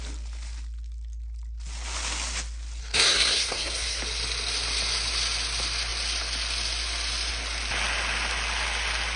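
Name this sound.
food preparation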